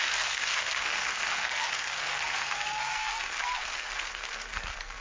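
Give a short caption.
Audience applause and cheering with a few whistles, slowly fading out.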